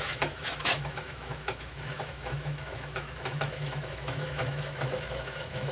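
Hand-cranked handwheel and leadscrew of a drill press X-Y cross-slide table being turned to move the table. A few sharp clicks come in the first second, then light ticks over a faint on-and-off low mechanical hum as the crank turns.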